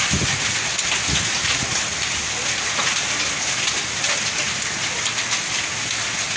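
Heavy rain mixed with hail falling on a paved road and puddles: a steady hiss dense with small, sharp hits.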